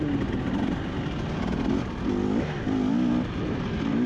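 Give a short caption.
Dirt bike engine ridden at race pace, its pitch repeatedly climbing and dropping with throttle and gear changes.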